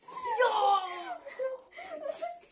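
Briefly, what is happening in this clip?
Girls' high-pitched squealing and laughing voices.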